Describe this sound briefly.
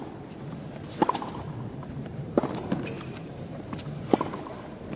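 Tennis rally.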